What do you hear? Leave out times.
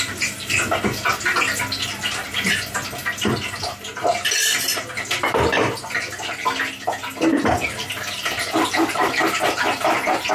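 Cauliflower florets shaken in a plastic bag to coat them with salt.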